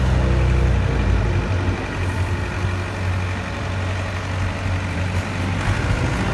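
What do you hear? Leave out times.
Steady engine-like running of radio-controlled scale model construction vehicles, a wheel loader and a dump truck, with the loader driving and scooping loose dirt.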